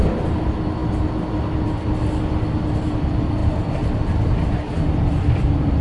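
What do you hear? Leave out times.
Scania N94UD double-decker bus on the move, heard from the top deck: the rear five-cylinder diesel runs steadily under road noise and body rattle. There are a few sharp knocks from the bodywork and fittings.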